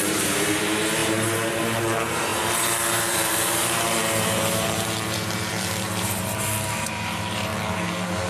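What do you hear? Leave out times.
A pack of mini-speedway motorcycles racing.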